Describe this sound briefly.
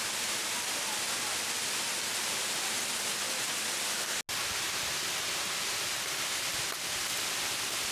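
Steady rush of flowing river water, with a few brief clicks along the way.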